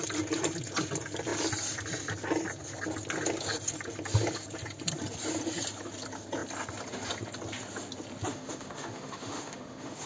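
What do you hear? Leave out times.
French Bulldog puppies suckling from their mother.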